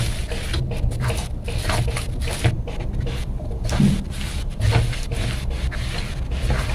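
Spatula scraping and tossing stir-fry vegetables and sliced meatballs around a wok, with quick, irregular scrapes and clicks over a low steady hum.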